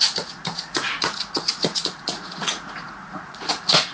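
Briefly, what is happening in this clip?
A Eurasian magpie's claws and beak tapping on a hard laminate floor and at a cat food dish as it walks about and pecks at the food.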